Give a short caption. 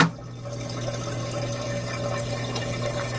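Haier compact top-loading washing machine starting its wash.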